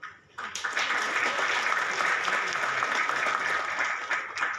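Applause from a theatre audience and the cast on stage: a burst of hand clapping starts about half a second in, holds steady for about four seconds, and dies away near the end.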